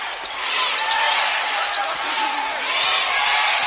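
A basketball being dribbled on a hardwood court during live play, over the steady noise of the arena crowd.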